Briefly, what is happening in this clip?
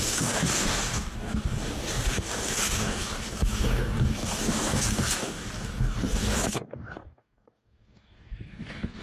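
Sea water rushing and splashing against a camera held at the waterline of a moving sailboat.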